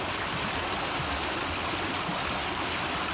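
A fast-running stream: a steady, even rush of water moving rapidly over rocks.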